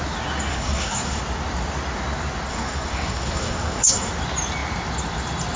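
Small songbirds chirping now and then, faint and high, with one sharper, louder call about four seconds in, over a steady low outdoor rumble.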